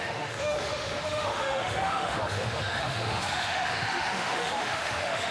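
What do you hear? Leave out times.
Basketball game play in a large gym: the ball bouncing on the hardwood floor and players' shoes squeaking in short, scattered squeaks as they move around the court.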